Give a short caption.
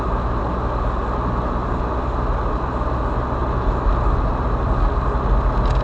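Car driving along an asphalt road, heard from inside the cabin: steady tyre and engine rumble.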